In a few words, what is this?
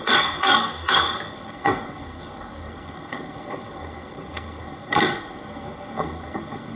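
metronome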